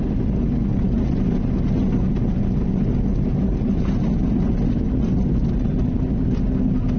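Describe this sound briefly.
Steady low rumble of a car's engine and tyres heard from inside the cabin while driving at an even speed.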